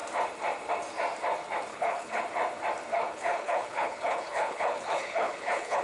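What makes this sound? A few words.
model train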